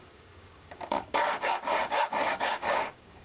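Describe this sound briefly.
Jeweller's piercing saw cutting through the sprue of a freshly cast silver pendant held on a wooden bench pin.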